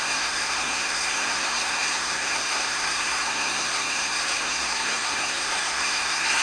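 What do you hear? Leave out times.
Craftsman variable-speed wood lathe running with a wooden blank spinning on the spindle, a steady motor hum and whine. It gets louder in about five steps, its pitch shifting at each, as the speed is turned up.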